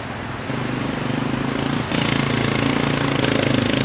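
Royal Enfield Bullet motorcycles' single-cylinder engines running as the bikes are ridden over rough rocky ground, growing louder about a second in and again about two seconds in as they come closer.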